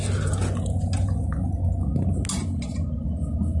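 Light metallic clicks from the bike's friction-drive engagement arm being handled, with one sharp click about two and a half seconds in, over a low rumble.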